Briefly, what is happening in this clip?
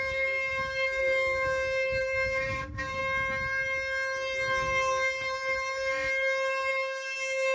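Wooden Brazilian ox cart (carro de boi) 'singing' as it rolls: the wooden axle turning in its wooden bearing blocks gives a loud, steady, horn-like tone.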